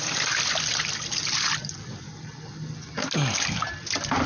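Water poured out of a plastic bucket, splashing and trickling for about two seconds, then a few knocks near the end.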